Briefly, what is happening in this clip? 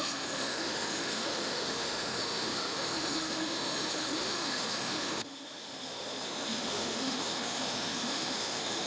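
Abrasive waterjet cutting through 80 mm thick glass: a loud, steady hiss from the high-pressure jet.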